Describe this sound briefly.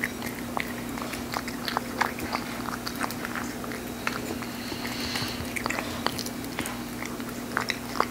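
A cat eating wet pâté cat food from a ceramic bowl, heard close up: soft, irregular wet smacks and clicks of chewing and licking, over a faint steady hum.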